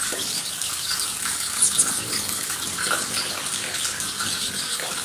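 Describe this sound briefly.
Several hummingbirds whirring close to the microphone, their wings making a rushing hum.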